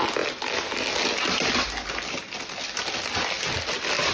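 A pineapple-print bag crinkling as it is torn open and a folded T-shirt is pulled out of it, with a run of crackles and one sharper crackle about one and a half seconds in.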